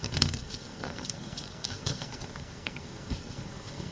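Origami paper rustling and crinkling in irregular small crackles as fingers fold and press the creases of a two-colour paper ninja star, with a few soft thumps of hands on the table, the loudest about half a second in.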